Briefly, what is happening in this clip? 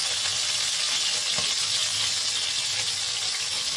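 Chicken leg quarter frying in shallow oil.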